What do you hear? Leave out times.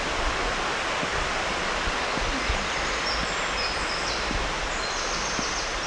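Steady noise of river water flowing, the Alzette heard from a bridge, with a few low thumps along the way.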